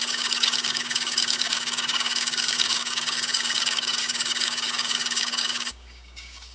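Stanley No. 8 plane blade being honed on a wet water stone: rapid, rhythmic scraping strokes of steel on stone that stop abruptly about five and a half seconds in.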